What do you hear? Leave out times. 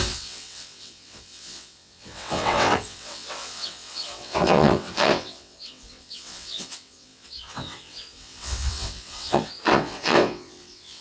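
Old wooden boards and broken roofing debris being pulled from a rubble heap and thrown down, making separate hard knocks and clatters.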